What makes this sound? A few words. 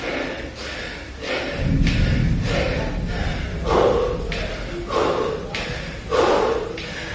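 breathing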